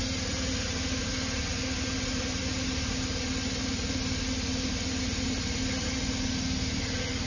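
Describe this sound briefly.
Graffiti-removal machine running steadily while its cleaning head, fed by a suction hose, is held against a rendered wall: a constant hum with a high steady hiss.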